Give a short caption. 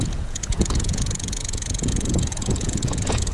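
Conventional saltwater fishing reel being cranked steadily under a light load.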